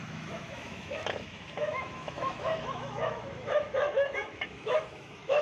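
A dog barking, a rapid string of short barks and yips starting about half a second in.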